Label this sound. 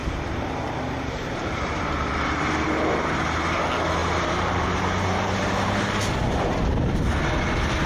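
propeller airplane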